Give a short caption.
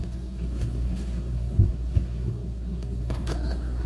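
Kitchen knife scoring tomato skins on a wooden cutting board: a few faint clicks and light taps.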